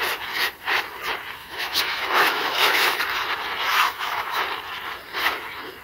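Blue shop towel being rubbed and wiped over a hatchet's steel head: faint, irregular rustling and scraping of paper on metal, with a sharp click and a soft thump near the end.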